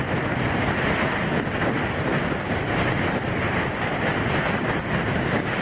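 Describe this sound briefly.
Storm wind buffeting the microphone over a steady rush of a very rough sea and water washing over the road.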